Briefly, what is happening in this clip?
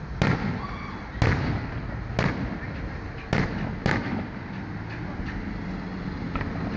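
Fireworks display.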